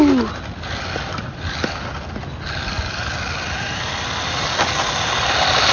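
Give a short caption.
Small 1/16 scale RC drift car with a 380 brushed motor running on rough asphalt.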